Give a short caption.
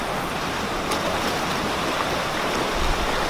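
Fast, shallow floodwater rushing over mud and gravel in a steady wash of water noise.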